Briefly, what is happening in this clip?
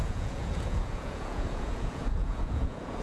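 Two Bell Boeing MV-22B Osprey tiltrotors flying past with their proprotors tilted up, giving a loud, rapid low throbbing over steady rotor and engine noise.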